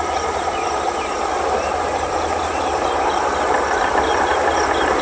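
Distant passenger train hauled by an electric locomotive approaching: a low, steady rumble of wheels on rail that slowly grows louder. Small birds chirp repeatedly over it.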